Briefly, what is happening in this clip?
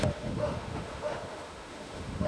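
Explosive demolition charges going off at the base of a ferro-concrete water tower.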